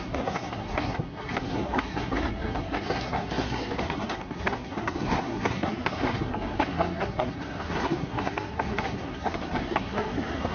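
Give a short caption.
Freight train of tank cars rolling slowly past at close range, wheels clicking over the rail joints over a steady rumble.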